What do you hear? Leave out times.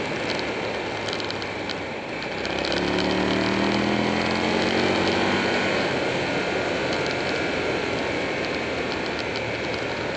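Buell 1125R motorcycle riding at speed: a steady rush of wind over the microphone and road noise.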